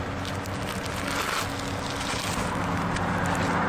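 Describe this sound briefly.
Knife prying and scraping the fibrous husk off a roasted coconut.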